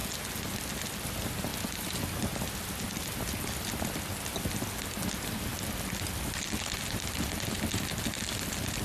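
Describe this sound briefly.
Steady rain falling, mixed with the crackle and small pops of a wood fire burning in a fireplace.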